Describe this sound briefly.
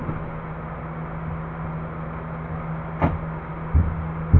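Hard plastic tool carrying case being handled, closed and moved, giving scattered knocks and clicks.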